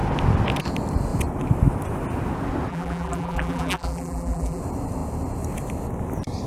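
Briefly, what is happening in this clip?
Outdoor road traffic.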